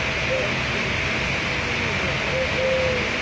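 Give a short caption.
Small kittens mewing.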